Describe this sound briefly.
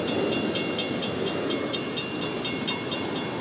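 Freight train of autorack cars rolling past at a grade crossing: steady wheel rumble and clatter on the rails.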